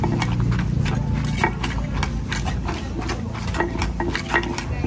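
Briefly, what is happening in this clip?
Papaya salad being pounded and mixed in a clay mortar.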